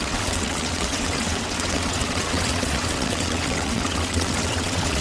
Soundscapes > Nature
Small waterfall in a stream recorded with a Rode NTG-3.